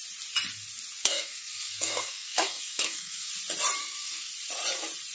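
Sliced onions sizzling in hot oil in a metal kadai, frying toward golden, while a metal spoon scrapes and stirs them against the pan about one and a half times a second.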